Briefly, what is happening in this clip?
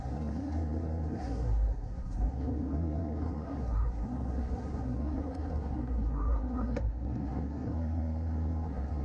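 Skid steer diesel engine running under the operator's seat, engine speed rising and easing as the machine drives and turns.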